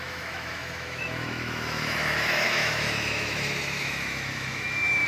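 A motorcycle and a car passing on a rain-wet road: tyre hiss on the wet asphalt swells from about two seconds in, over a low engine hum.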